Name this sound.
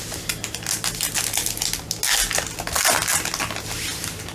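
foil wrapper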